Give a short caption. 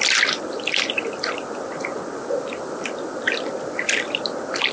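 Small lake waves lapping at the shore.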